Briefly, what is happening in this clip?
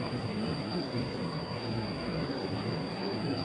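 Steady rushing of river water, an even hiss without breaks, with a thin steady high-pitched tone over it.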